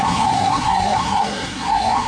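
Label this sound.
siren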